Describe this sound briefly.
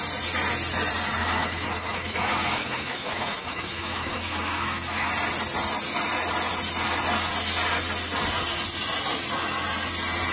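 Hypertherm plasma torch on a CNC table cutting 16-gauge stainless sheet: a steady high-pitched hiss with a low hum under it.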